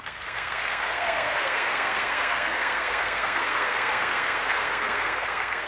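A large chamber full of lawmakers applauding: the clapping swells over the first second, holds steady, and dies away near the end.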